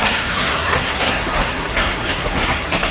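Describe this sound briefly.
Passenger train coaches rolling past on the track, their wheels clicking over rail joints in a rapid, continuous run of clicks over a steady rumble.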